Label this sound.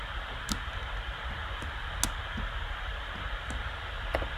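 computer mouse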